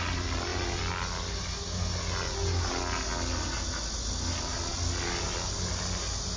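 Radio-controlled helicopter flying overhead: its rotor and drivetrain whine sweeps up and down in pitch every second or two as it manoeuvres, over a steady low hum.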